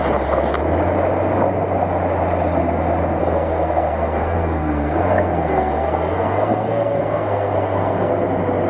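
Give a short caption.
Off-road vehicle engines running: a steady low idle close by.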